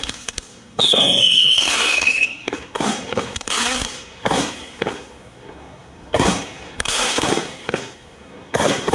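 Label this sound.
fireworks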